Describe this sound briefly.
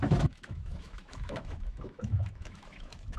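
Small open fishing boat at sea: a low rumble of wind and water against the hull, with scattered clicks and knocks throughout.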